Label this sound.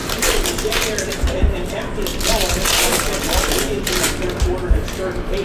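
card pack wrapper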